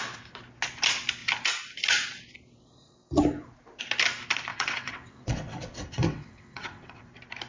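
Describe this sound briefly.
Plastic parts of a Dye Rotor LTR paintball hopper clicking and clattering as it is handled and pieced back together: irregular sharp clicks and taps, some in quick runs.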